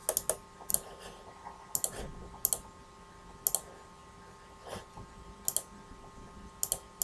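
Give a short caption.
Computer mouse button clicks, sharp and irregular, often in quick pairs, as parts and labels are moved and placed in a schematic editor.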